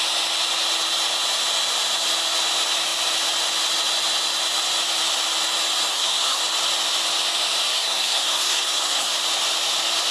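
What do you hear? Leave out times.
CNC router spindle running at high speed while a 1/4 in 60-degree V-bit engraves lettering into cedar: a steady whine with the hiss of the bit cutting the wood.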